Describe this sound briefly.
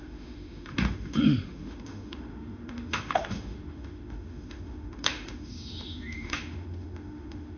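Scattered light clicks and taps from handling a Bosch PBH rotary hammer drill that is switched off.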